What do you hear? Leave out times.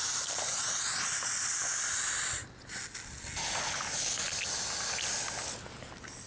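Hognose snake hissing in defence, giving several long, loud exhalations that stop abruptly between breaths.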